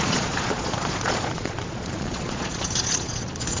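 Norway spruce boughs and needles rustling faintly as a hand pushes through them, with a few small crackles from twigs.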